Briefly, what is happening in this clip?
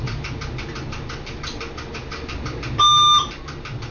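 Metre-gauge electric railcar running downhill, heard from the cab: a steady rumble of wheels on track.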